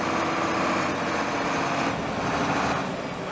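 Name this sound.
tractor engine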